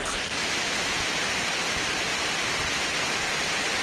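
Steady, even rushing noise of the outdoor surroundings, with a short rustle just after the start.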